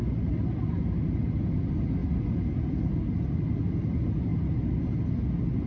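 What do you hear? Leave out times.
Steady low rumble of a jet airliner cabin in flight: engine and airflow noise heard through the fuselage, with a faint steady high tone above it.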